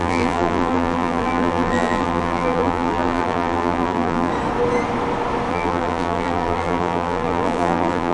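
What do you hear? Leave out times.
Running noise inside a Tobu 10030 series motor car converted to VVVF control, travelling at speed: wheels rumbling on the rails under a steady hum from the traction motors.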